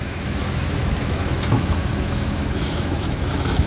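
Steady low rumble of motor-vehicle engines from the street, with a couple of light clicks.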